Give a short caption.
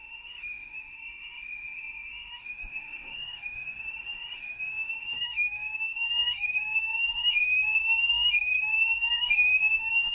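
Fire alarm sounders going off in full alarm, set off by smoke drawn into an aspirating smoke detector.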